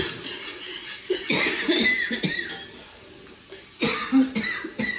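A person coughing in two bouts about two and a half seconds apart, with light clatter of kitchen utensils between them.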